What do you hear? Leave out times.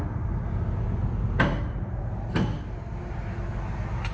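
John Deere excavator's diesel engine idling steadily, with about ten sharp metal clanks at irregular intervals: hammer blows on the big pin being fitted to mount the excavator's thumb.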